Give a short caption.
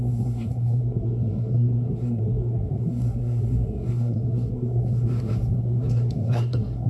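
A steady low hum.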